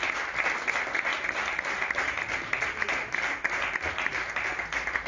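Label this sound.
applause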